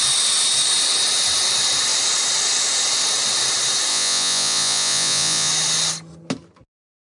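Hairdryer blowing: a steady rush of air with a high, even motor whine, switched on near the start, running for about six seconds and cut off, with a single click just after.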